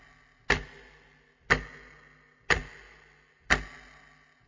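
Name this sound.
clock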